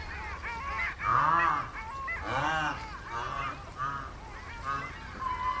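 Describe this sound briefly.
Zebras calling.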